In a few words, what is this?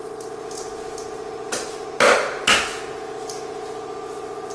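tile work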